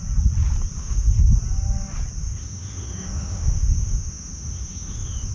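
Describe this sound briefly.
A steady high-pitched insect chorus.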